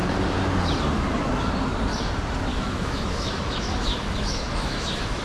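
Small birds chirping, short high notes several times a second that grow busier after the first couple of seconds, over a steady low street-traffic rumble. An engine hum under it fades out about a second in.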